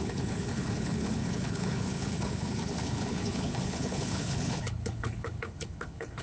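Steady, loud rushing of a high-pressure gas wok burner under a wok of stir-frying clams. About four and a half seconds in it changes to a metal spatula clanging rapidly against the wok, several ringing strikes a second over the burner's hum.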